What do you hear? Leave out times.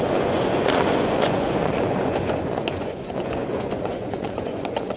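Horse galloping on a dirt trail, heard from the saddle: a run of hoofbeats under a steady rush of wind on the microphone.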